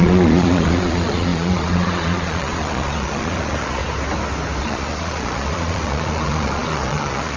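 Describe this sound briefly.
A small fishing boat's motor running at low speed, a steady low hum over a wash of noise.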